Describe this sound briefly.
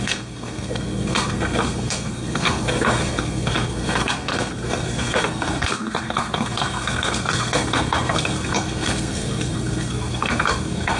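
Rapid, irregular scraping and tapping of a spatula working tuna out of a foil pouch into a frying pan of egg whites, with the pouch crinkling, over a steady low hum.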